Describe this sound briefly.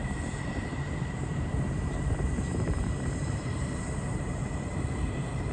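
Steady low rumble with a thin, steady high whine running through it: the background noise of an airfield apron, with no engine starting up or passing by.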